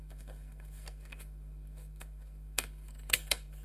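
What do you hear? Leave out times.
Irregular sharp clicks and light taps of thin wooden puzzle pieces being handled and fitted together, some single and some in quick clusters.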